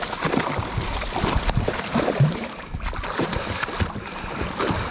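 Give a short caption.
A hooked musky thrashing at the surface beside the boat and being netted: water sloshing with many quick splashes.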